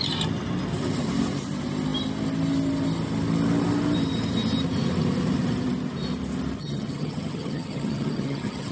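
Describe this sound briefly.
Drill press running, its twist bit cutting into a steel axle shaft and throwing long spiral chips. A steady hum goes with a rapid, even high-pitched chatter.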